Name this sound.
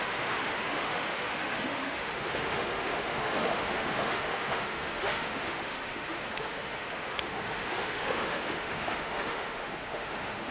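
waves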